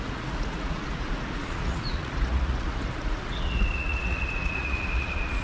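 Clear mountain river rushing steadily over gravel shallows, with low rumbling in the second half. About two-thirds of the way in, a bird gives one long, slightly falling whistle, after a couple of short chirps.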